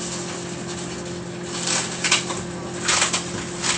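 Plastic wrapping crinkling and rustling as it is pulled off and handled, in a few short bursts, the loudest about three seconds in, over a faint steady hum.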